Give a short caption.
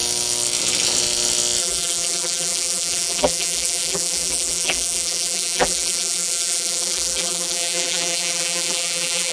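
High-voltage arc from a 12,000-volt neon sign transformer buzzing with a mains hum and hiss.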